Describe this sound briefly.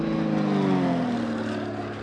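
Extra 300L aerobatic plane's Lycoming AEIO-540 six-cylinder engine and propeller, the engine note rising and falling in pitch as it manoeuvres.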